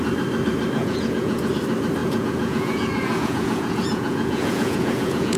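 Jack Russell terrier puppy giving a short, high whine about two and a half seconds in, with a few faint squeaks around it, over a low steady hum.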